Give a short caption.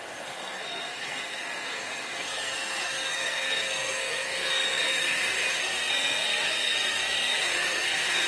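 Household vacuum cleaner switched on and running.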